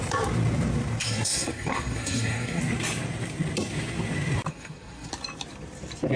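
A metal spoon clinking against a steel pot and dishes as rice is served, over a steady low rumble. About four and a half seconds in, the rumble drops away and only a few lighter clinks remain.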